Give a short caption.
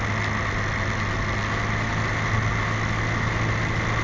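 Wind rushing over the onboard camera of a radio-controlled Piper model plane.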